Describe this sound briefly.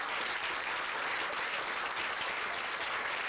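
An audience applauding: loud, steady, dense clapping that keeps up without a break.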